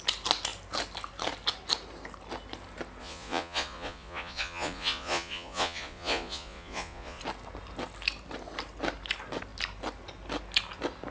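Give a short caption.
Close-miked mouth sounds of a person eating mutton curry and rice by hand.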